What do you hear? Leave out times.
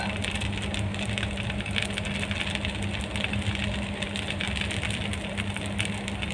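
Semolina batter and oil sizzling on a hot non-stick tawa, a fine steady crackle over a constant low mechanical hum.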